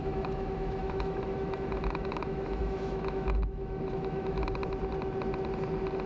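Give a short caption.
Cabin noise of an Airbus A319 taxiing: a steady engine hum and rumble with a constant mid-pitched tone.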